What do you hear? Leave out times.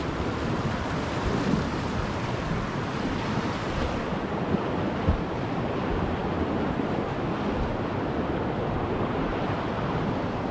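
Whitewater rapids rushing loudly around a kayak, heard close up from the boat, with brief splashes from the paddle strokes.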